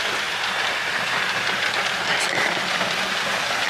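Steady rain on a car's roof and windows, heard from inside the car, with a few faint ticks about halfway through.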